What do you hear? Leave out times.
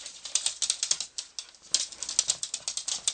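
8-week-old puppies wrestling on a plush dog bed.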